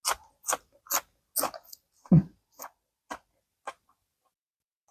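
Close-up crunching of a raw green onion stalk being bitten and chewed, crisp crunches about two a second, with a louder low thump a little past two seconds in, then a few fainter chews.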